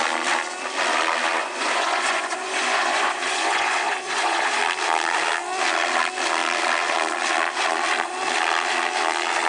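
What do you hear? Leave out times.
Goblin 570 electric RC helicopter flying aerobatics: its motor and rotor whine rises and falls in pitch as it manoeuvres and passes.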